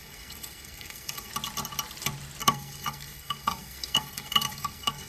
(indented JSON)
{
  "title": "backyard - backyard, rain drops in eaves gutter (mic very close)",
  "date": "2008-08-10 17:15:00",
  "description": "10.08.2008 17:15 closeup",
  "latitude": "52.49",
  "longitude": "13.42",
  "altitude": "45",
  "timezone": "Europe/Berlin"
}